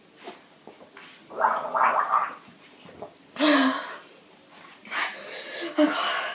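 A person gargling water in the mouth, then breathing out hard with a loud voiced gasp about three and a half seconds in and more heavy breaths after it, from the burn of a hot chili.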